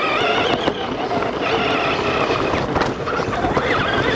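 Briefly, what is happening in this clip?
Radio-controlled trucks' electric motors and gears whining as they race, several high tones rising and falling in pitch with the throttle.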